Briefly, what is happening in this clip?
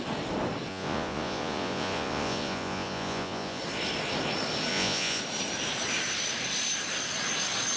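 A de Havilland Canada DHC-6 Twin Otter's two PT6A turboprop engines running as it taxis: a steady propeller drone with a high turbine whine on top.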